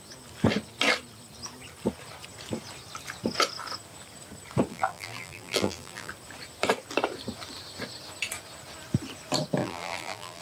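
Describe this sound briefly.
A spoon scraping and clinking against a clay bowl while whole lizards are stirred into a wet chili paste.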